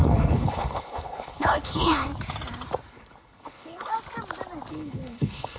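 Children's high voices calling out in the background, with a low rumble in the first second and a few sharp clicks and knocks, the loudest about three seconds in.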